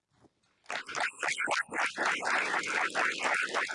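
Audience applauding: many hands clapping, starting about a second in after a short silence and carrying on steadily.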